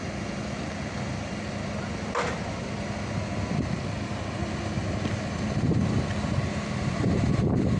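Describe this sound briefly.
Power soft top of a Volkswagen Beetle Cabriolet opening and folding down.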